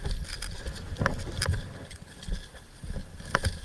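Footsteps crunching through dry scrub, with brush scraping against clothing and a helmet-mounted camera. There are uneven low thumps throughout, and sharp clicks about a second in, just under one and a half seconds in, and near the end.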